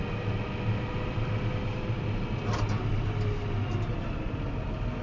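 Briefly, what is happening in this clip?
Fendt 724 Vario tractor running under way, a steady low engine hum under a whine that rises and falls slowly in pitch as it manoeuvres.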